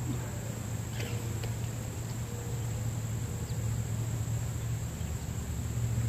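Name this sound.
insects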